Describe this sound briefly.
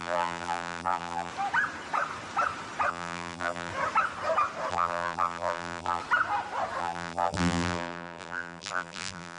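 Hunting dogs giving tongue in quick, repeated high yelps, the sound of a pack baying on wild boar.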